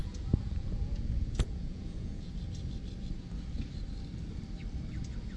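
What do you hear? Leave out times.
Steady low outdoor rumble.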